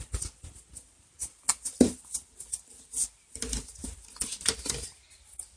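A husky moving about on a hard floor: irregular light taps and scuffles with a few soft thumps.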